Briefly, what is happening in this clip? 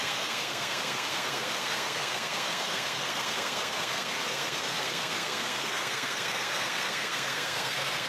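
Small waterfall and the rocky stream below it rushing steadily over stone, a constant hiss of moving water.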